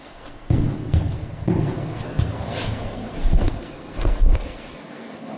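Foley footsteps across a stage floor, spaced about one to two a second, followed about four seconds in by a couple of louder thumps as the player settles at the piano.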